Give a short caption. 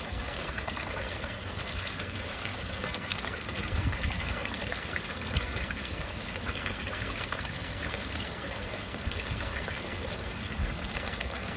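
Thin streams of hot water falling from spouts into a hot-spring pool, splashing steadily onto the water surface, with an uneven low rumble underneath.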